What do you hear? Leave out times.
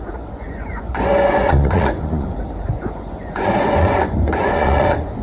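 Electric Warn winch on an ATV log-trailer crane, hauling a load on a rope.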